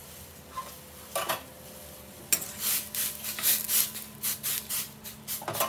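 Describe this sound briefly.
Tomato wedges splash into a stainless steel wok of heating water.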